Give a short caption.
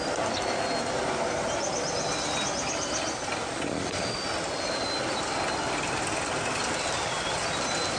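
Kubota L4508 tractor's diesel engine running steadily as it drives on steel cage wheels with a rear-mounted ditch-digging implement.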